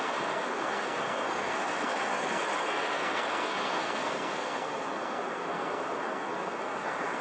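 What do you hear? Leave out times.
Rough storm surf driven by a strong cold front: roaring waves breaking and washing up the sand right at the water's edge, a continuous rush that swells and eases as each wave comes in, with wind.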